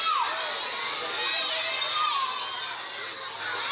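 A large crowd of schoolchildren shouting, many high voices overlapping at once. It dips briefly about three seconds in.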